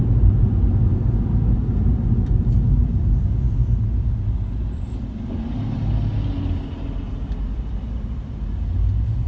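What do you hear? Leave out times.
Steady low road and tyre rumble heard inside a Tesla's cabin while it drives in city traffic, with no engine note since the car is electric.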